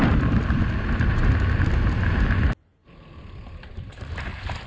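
Wind buffeting the camera microphone and a knobby tyre rolling on gravel as a mountain bike rides at speed, loud and rumbling. It cuts off suddenly a little under three seconds in, leaving a much quieter bike rattle with scattered clicks from a dirt trail.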